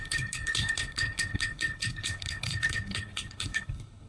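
Eggs being beaten with a whisk in a ceramic bowl: quick, even taps of the whisk against the bowl, about six a second, over a steady high ring from the bowl. The beating stops near the end.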